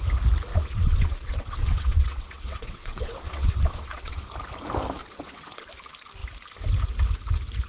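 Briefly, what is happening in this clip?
Wind gusting over the microphone in irregular low rumbles that come and go.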